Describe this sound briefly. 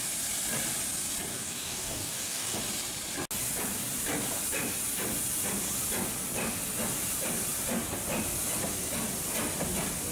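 Steam locomotive passing with its train: a loud steady hiss of steam with a fast rhythmic clatter.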